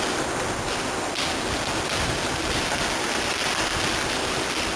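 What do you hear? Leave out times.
Steady rushing noise of a bicycle rolling on a crushed-stone rail trail, with air rushing over the microphone as it rides, and a few short clicks and ticks from the bike.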